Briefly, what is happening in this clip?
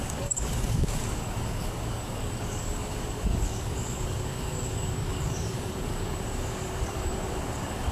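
Small songbirds giving short high chirps now and then over a steady low rumble of road traffic.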